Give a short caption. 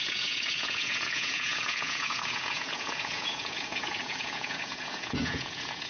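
Blended chile and tomato salsa poured through a wire-mesh strainer into a pot of hot oil, sizzling and frying, the hiss slowly dying down.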